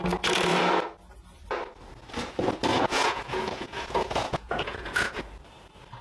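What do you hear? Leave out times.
Rapid knocks, taps and clatter of flat-pack particleboard cabinet panels and their metal fittings being handled and fitted together on a hard floor, in dense clusters of sharp hits.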